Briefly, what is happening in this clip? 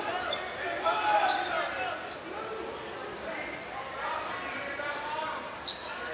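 Crowd murmur and scattered voices echoing in a high school gymnasium while play is stopped, with a few short high squeaks and taps typical of sneakers on a hardwood court.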